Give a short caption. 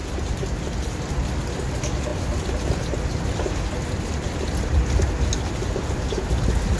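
Steady outdoor ambient noise on an open microphone: a fluctuating low rumble with an even hiss, broken by a few faint ticks and rustles of paper being handled.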